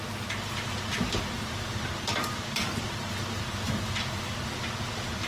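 Wooden spatula knocking and scraping against a stainless steel pot as noodles and vegetables are tossed: a few light clicks, the loudest a double knock a little past two seconds in and another just before three seconds, over a steady low hum.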